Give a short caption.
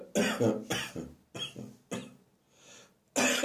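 A man's harsh, chesty morning cough coming in about seven fits, each a run of several coughs in quick succession, with short pauses between them. It is a lingering cough that will not clear up.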